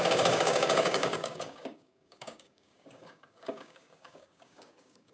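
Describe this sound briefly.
Domestic sewing machine stitching at speed with a rapid, even rattle.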